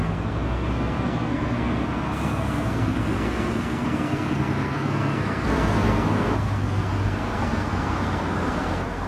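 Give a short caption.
Steady town-centre road traffic.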